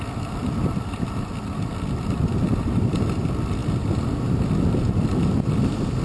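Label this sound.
wind noise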